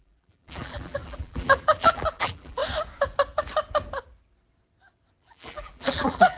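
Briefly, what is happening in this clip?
A woman laughing in rapid, high-pitched bursts, in two bouts.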